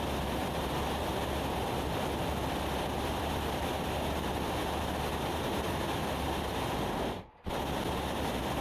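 Hot-air balloon propane burner firing: a loud, steady rushing blast that cuts out for an instant about seven seconds in, then fires again.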